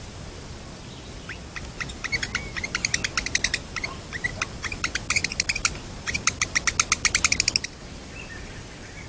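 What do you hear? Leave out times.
Songbird calls.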